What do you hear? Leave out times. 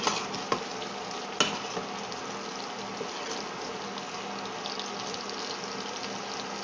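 Chopped garlic sizzling gently in coconut-based cooking oil on low heat in a stainless steel frying pan, a steady hiss.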